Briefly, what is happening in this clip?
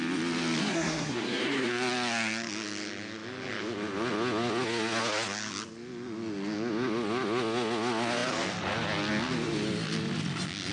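Several motocross dirt bikes riding the practice track, their engines revving up and dropping back again and again as they accelerate and shift, with more than one bike heard at once.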